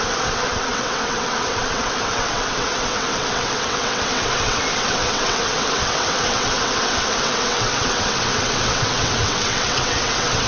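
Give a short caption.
A honeybee colony humming steadily on its comb in the open top box of a Japanese-style hive.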